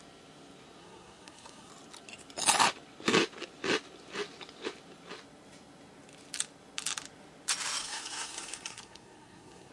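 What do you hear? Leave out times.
Dry Froot Loops cereal rattling against a glass bowl.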